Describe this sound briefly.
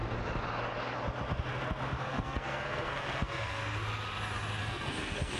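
The diesel engine of a 2008 Freightliner Cascadia semi truck running hard as it climbs the mountain road, a steady low hum with rough noise and a few short knocks.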